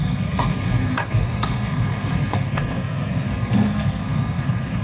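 Steel ladle stirring chopped tomato with onion and ginger in a steel wok, clinking sharply against the pan a few times in the first half, over a steady low rumble.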